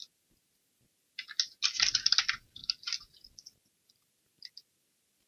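A quick run of computer keyboard keystrokes and mouse clicks about one and a half seconds in, with a few single clicks before and after.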